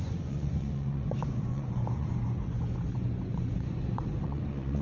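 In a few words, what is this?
ship engine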